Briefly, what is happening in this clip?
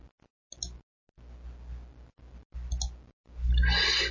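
A few faint, sharp clicks spread through the quiet.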